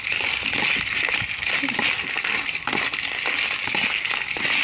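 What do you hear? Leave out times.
Small crabs being stirred with a spoon and fingers in a plastic bowl: a run of irregular clicks and rattles from the shells and the spoon knocking the bowl, over a steady high hiss.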